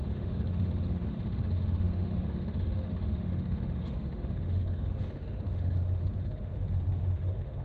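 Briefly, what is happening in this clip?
Steady low engine rumble over a continuous wash of wind and water noise, with a few faint clicks.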